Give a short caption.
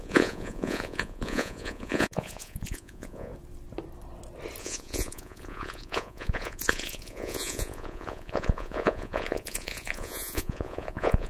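Close-miked eating sounds: crunchy bites into breaded fried food and glazed fried chicken, with chewing and noodle slurping, a dense run of irregular crisp crunches throughout.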